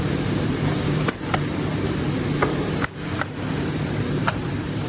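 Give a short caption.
Polar 115 EMC guillotine paper cutter running with its air table blowing: a steady mechanical hum with a fixed low tone. A handful of sharp clicks and knocks sound as a paper stack is slid and squared on the table.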